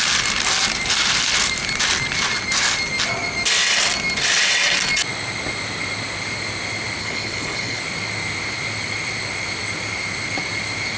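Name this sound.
fried snack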